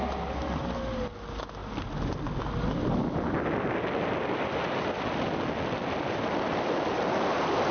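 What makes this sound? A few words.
car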